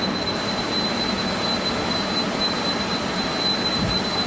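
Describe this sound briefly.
Room tone: a steady hiss with a thin, high-pitched whine held at one pitch, the background noise of the microphone and recording chain.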